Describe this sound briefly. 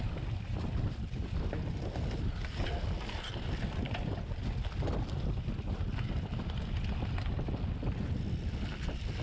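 Wind buffeting the microphone of a camera on a mountain bike moving fast down a dirt forest trail, over the steady rumble of knobby tyres on the ground. Scattered short rattles and knocks from the bike jolting over bumps.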